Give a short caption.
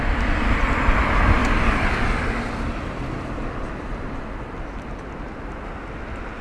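Passing road traffic over a steady low rumble.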